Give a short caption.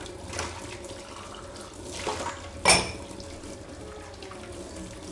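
Kitchen tap running into a sink. A few short knocks are heard.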